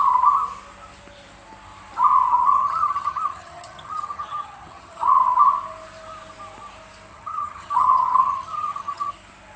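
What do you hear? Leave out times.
Zebra dove (perkutut) singing its rolling coo.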